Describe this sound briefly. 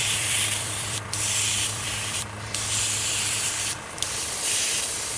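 Airbrush spraying, its air hiss stopping and starting as the trigger is worked, over a steady low hum.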